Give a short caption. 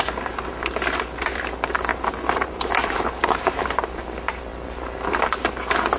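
Greenhouse plastic film crinkling and rustling, with irregular sharp clicks, as zigzag wiggle wire is pressed by hand into the lock channel to hold the roof film tight.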